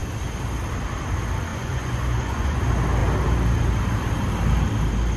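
Fire burning in a jar of peanut butter, a steady rushing noise with a low rumble that swells between about two and a half and four and a half seconds in.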